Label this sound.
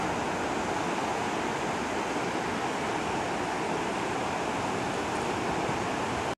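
weir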